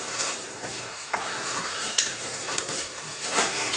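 Clatter of household objects being handled: small knocks, rubbing and rattling of dishes and wood, with a brief squeak about halfway through and a sharp knock at the end.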